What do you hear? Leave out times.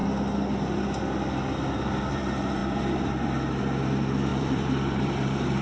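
New Holland Boomer 40 compact tractor's 41 hp Mitsubishi diesel engine running steadily as the tractor is driven and its loader worked.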